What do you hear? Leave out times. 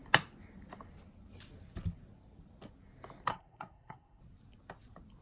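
A metal spoon and a spatula scraping and tapping against a metal mixing bowl and a glass jar as thick whipped cream is scooped and packed, giving irregular clicks and knocks.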